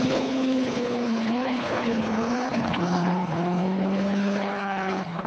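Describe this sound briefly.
Toyota Celica GT4 ST165 rally car's turbocharged four-cylinder engine at full stage pace, its pitch rising and dropping again and again with throttle and gear changes.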